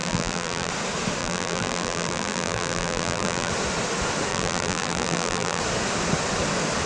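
Steady rush of flowing water, an even hiss with no rhythm, growing slightly louder over the few seconds.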